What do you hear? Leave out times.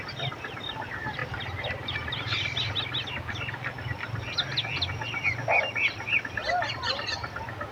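Many small birds chirping and whistling in short, overlapping calls, over a steady low hum.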